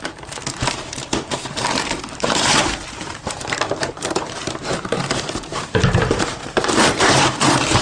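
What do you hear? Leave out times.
Foil-faced foam insulation wrap and brown kraft paper crinkling and rustling in irregular bursts as a parcel is cut and pulled open by hand.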